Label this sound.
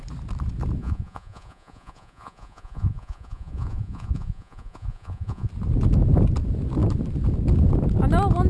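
horse hooves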